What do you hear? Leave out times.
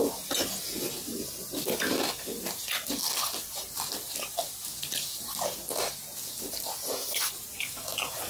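Close-miked chewing and biting of crunchy food, with many irregular sharp crackles and crunches throughout.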